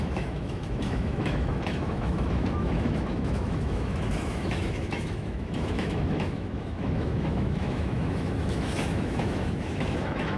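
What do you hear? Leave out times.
Freight train boxcars rolling past close by: a steady loud rumble with the clickety-clack of steel wheels clattering over the rails.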